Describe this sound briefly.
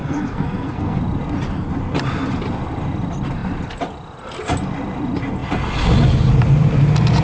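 The 1955 Oldsmobile 98's 324 cubic-inch Rocket V8 running, heard from inside the cabin.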